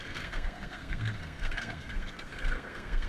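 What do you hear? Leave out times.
Irregular clicking and rattling of a wheeled metal instrument cart, loaded with saxophones and other band instruments, rolling across turf.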